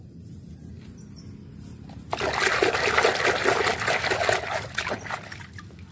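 A hand sloshing and scrubbing through a basin of soapy, muddy water while washing plastic toys. It starts about two seconds in and goes on for about three seconds, with a short splash near the end.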